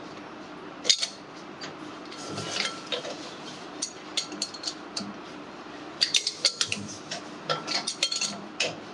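A spanner clinking and clicking on the nut and steel stepped pulley of a bench pillar drill's spindle as the pulley is tightened: scattered sharp metallic clicks, one loud knock about a second in and quick clusters in the second half. A steady louder noise starts just before the end.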